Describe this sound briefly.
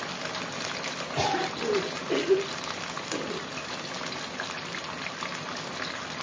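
Thin chilli-tomato sauce simmering in a steel wok, a steady fine bubbling and ticking.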